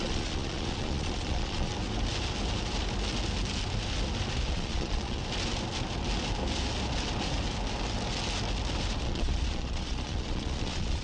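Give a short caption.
Heavy rain hitting a moving car steadily, with a low road and engine rumble underneath.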